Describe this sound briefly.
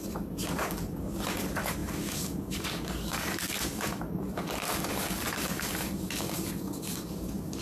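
Pages of a handmade paper junk journal being turned and handled: soft, irregular paper rustles and flutters.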